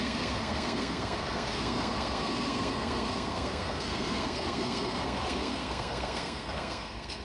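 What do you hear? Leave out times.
Electric commuter train of the Seibu Shinjuku Line passing close by over a level crossing.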